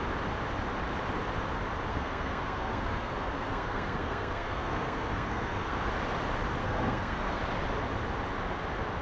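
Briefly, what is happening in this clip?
Steady rushing of air buffeting the microphone of a small camera carried aloft on a Max 1500 motor glider in flight, heavy and low, with faint shifts in pitch as the plane turns.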